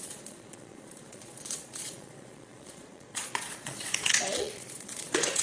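Small clear plastic bag crinkling and rustling as it is pulled and worked open by hand, with sharp crackles mostly in the last two and a half seconds; before that only faint room tone.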